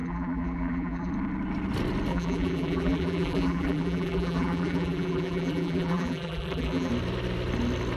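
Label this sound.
paramotor engine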